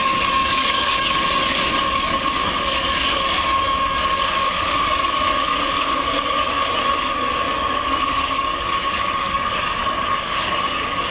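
Canadian Pacific double-stack intermodal freight train passing: steady wheel-on-rail rolling noise with a constant high-pitched whine over it.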